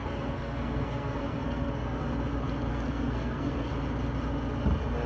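Walk-in cooler's drop-top condensing unit running: a steady mechanical hum and whir. A single short knock comes about five seconds in.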